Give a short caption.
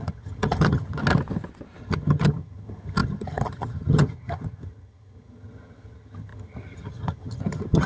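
Plastic under-dash parts and wiring of a 2015 Volvo S60 being handled and clipped back into place by hand: an irregular run of rustling, clicks and knocks.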